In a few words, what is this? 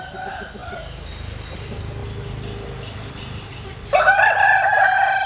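rooster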